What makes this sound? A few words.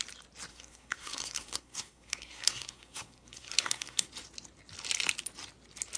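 slime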